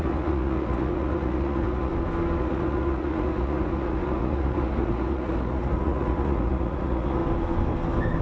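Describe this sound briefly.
Inside a JR 115 series 1000 subseries electric motor car running at a steady pace: a steady low rumble of wheels and bogies under a constant motor hum, with a few faint ticks.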